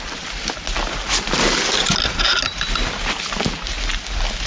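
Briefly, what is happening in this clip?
Rustling and footsteps through leafy undergrowth, with irregular crackles and brushes of leaves and stems.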